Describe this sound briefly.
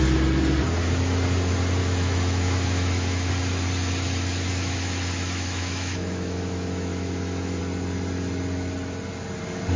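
Vacuum truck running with its suction pump working on the hose: a steady low mechanical hum with a few steady tones above it, shifting abruptly in pitch and level several times.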